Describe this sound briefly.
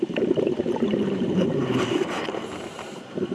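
Scuba diver breathing through a regulator underwater.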